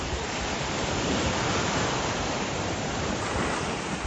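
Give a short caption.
Sea surf washing onto a beach.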